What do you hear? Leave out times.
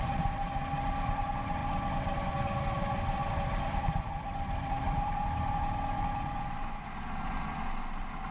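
A few short whooshing bursts of a logo intro.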